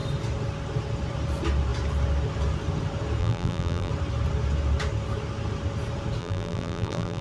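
Steady low background rumble with a faint steady hum, and a few light clicks of a thin metal pick against the laptop's hinge screw mount.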